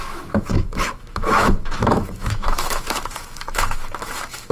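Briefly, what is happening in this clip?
A cardboard trading-card box and its packaging being handled and opened by hand: rubbing, scraping and crinkling, with scattered clicks and knocks.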